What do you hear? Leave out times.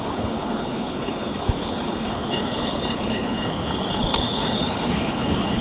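Steady rumble of passing vehicles.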